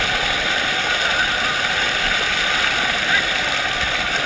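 Shallow surf washing over the sand and around a seine net being dragged ashore, a steady rushing hiss, with faint distant voices.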